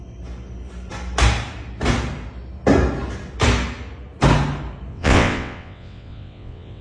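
A cloth slapped down hard on a wooden bed frame, six sharp smacks about one every three-quarters of a second.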